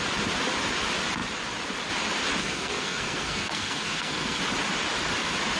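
Rustling and a few sharp knocks as a long banana leaf is handled and set upright against a bamboo shelter wall, over a steady rushing background noise. The clearest knocks come about a second in and again about three and a half seconds in.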